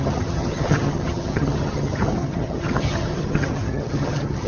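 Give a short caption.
Footsteps on a cobblestone street at a steady walking pace, each step a faint sharp click, over a low steady outdoor rumble.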